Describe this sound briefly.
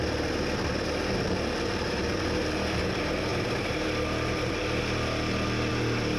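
Cordless DeWalt 20V Max reciprocating saw running steadily, its blade cutting through the truck's exhaust pipe.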